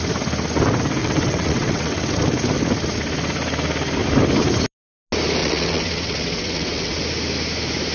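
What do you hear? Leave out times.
Black Hawk helicopter running on the ground, a steady loud rotor and turbine noise.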